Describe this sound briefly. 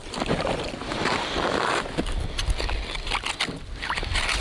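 Ice scoop skimming slush and ice chips out of an ice-fishing hole: repeated crunching and scraping with water sloshing, over a low rumble of wind on the microphone.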